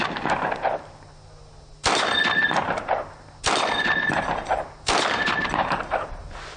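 Four shots from a 9mm pistol firing steel-cased ammunition, the first right at the start and the others about a second and a half apart, each trailed by about a second of echoes. After the last three a short metallic ring from a steel target plate being hit.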